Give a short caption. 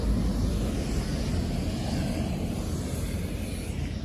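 Road traffic on a busy street: the steady rumble of passing cars' engines and tyres, swelling and fading as vehicles go by.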